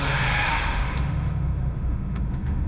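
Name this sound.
truck engine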